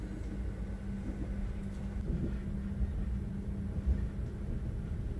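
Steady low rumble inside a passenger train carriage as the train runs, with a steady hum that stops about halfway through.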